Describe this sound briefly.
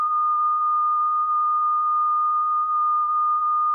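Broadcast line-up test tone played with SMPTE colour bars: a single pure tone held at one pitch and one level without a break, the reference signal for setting audio levels before the programme.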